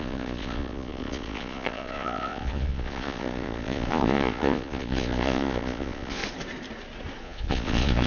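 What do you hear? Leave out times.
Mountain bike rolling fast down a dirt singletrack: a steady rush of tyre noise over dirt and loose stones, with frequent knocks and rattles from the bike over bumps.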